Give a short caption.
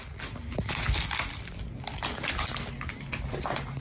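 Footsteps crunching irregularly over debris on the floor: broken plaster, ceiling tiles and scattered rubble.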